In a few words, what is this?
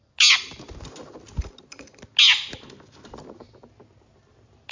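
long-tailed shrike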